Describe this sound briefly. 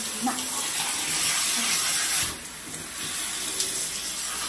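Shower spray running steadily, water hissing and splashing onto skin and tile.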